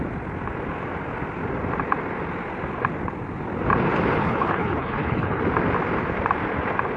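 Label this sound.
wind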